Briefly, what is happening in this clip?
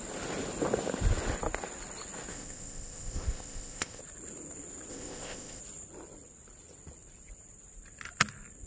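A steady high-pitched insect drone.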